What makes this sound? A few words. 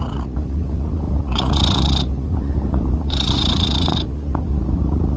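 cat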